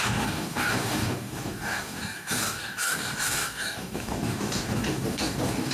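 A woman breathing hard through an open mouth in loud, gasping breaths that come quicker and more evenly in the second half. This is a spontaneous reaction during an acupuncture session, which the practitioner likens to holotropic breathing.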